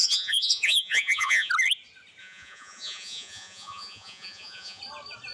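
White-rumped shama singing a loud, fast burst of sliding whistles and sharp clicking notes for about two seconds, then softer, quick repeated chirping.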